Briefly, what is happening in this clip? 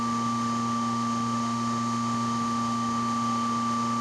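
Vacuum-forming machine running: a steady machine hum with a constant high-pitched whine that does not change.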